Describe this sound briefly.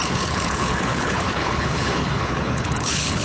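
Boat engine running steadily under a dense hiss of wind and water.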